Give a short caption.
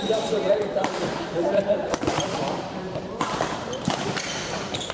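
Badminton rally: sharp racket strikes on the shuttlecock and players' footsteps thudding on the court floor, repeated irregularly, ringing in a large sports hall.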